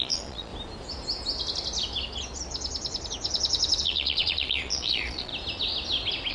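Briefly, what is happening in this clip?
Forest songbirds singing.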